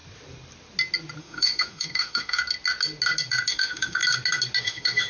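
A spoon clinking rapidly against the inside of a glass tumbler, stirring powdered drink mix that had settled at the bottom into the water. The clinks ring and come several a second, starting about a second in.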